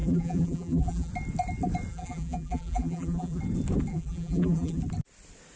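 Bells on a grazing flock of sheep and goats clinking, several light rings a second, over a low rumble. The sound cuts off sharply about four and a half seconds in.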